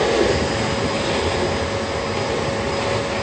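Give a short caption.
Bosch BGS21X320 bagless canister vacuum cleaner running steadily: an even rushing motor noise with a faint steady whine, broken by a few brief knocks as it is used on a hard floor.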